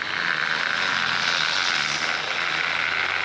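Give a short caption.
Bachmann HO scale model freight train running on its track: the locomotive's small electric motor whines steadily while the wheels click over the rail joints.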